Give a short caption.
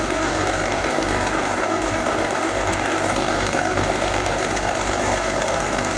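Caterpillar D8 crawler bulldozer's diesel engine running steadily as the dozer pushes trees and brush.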